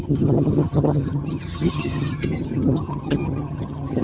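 A crowd of spectators talking and calling out, many voices at once.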